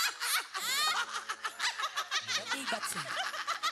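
Several people laughing at once, with a few high-pitched squeals rising over the laughter.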